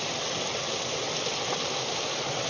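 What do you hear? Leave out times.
Small creek waterfalls splashing into a rock pool.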